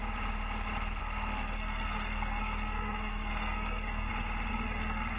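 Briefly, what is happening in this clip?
Motorcycle engine running steadily at a constant cruising speed, with wind rushing past.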